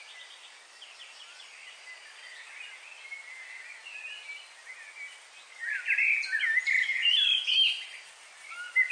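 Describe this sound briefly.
Small birds chirping in four short bouts of rapid calls, with quiet stretches between.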